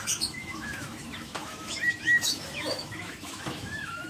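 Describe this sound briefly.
Caged white-rumped shama singing: a run of short, varied chirps and whistles, broken by a few short harsh sounds.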